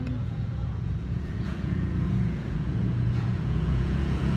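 Motor vehicle engines passing on the street, a steady low running that grows louder toward the end.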